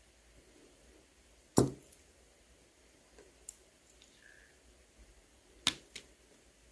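A few small, sharp clicks in near silence, the loudest about one and a half seconds in and another near the end: small tools touching parts of a Miyota 8215 watch movement as it is assembled.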